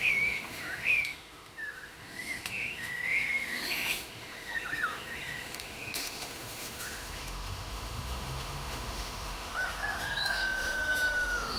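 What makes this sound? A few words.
birds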